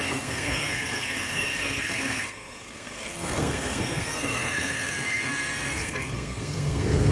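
Angle grinder with a cut-off disc cutting through square steel tube, giving a loud, high-pitched grinding screech. The cut drops away briefly about two and a half seconds in, then resumes.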